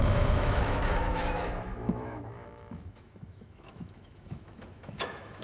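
A deep boom with a long ringing tail that fades away over about three seconds, like a drum-hit transition sting, followed by a few faint knocks.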